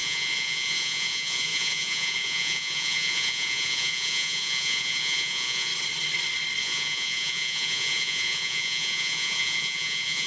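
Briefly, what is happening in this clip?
F-15E Strike Eagle's twin Pratt & Whitney F100 turbofans running at idle: a steady, high-pitched jet whine over a constant hiss.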